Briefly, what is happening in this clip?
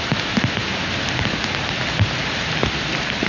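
Steady rain falling, a constant hiss with many separate drops ticking sharply close by.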